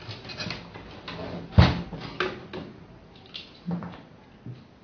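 Scattered plastic clicks and knocks of a 120 mm case fan and its cable being handled and fitted inside a computer case, with the loudest knock a little under two seconds in.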